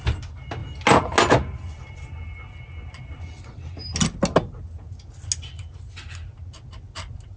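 Metal clinks and knocks from handling a Yamaha YSR50 front fork tube and a hand tool: a few sharp taps spread out, the loudest pair about a second in, followed by a faint ringing.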